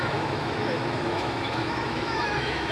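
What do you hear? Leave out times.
Indistinct voices over a steady low rumble, with no clear word-by-word speech.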